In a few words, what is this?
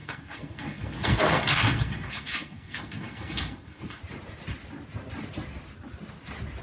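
footsteps and door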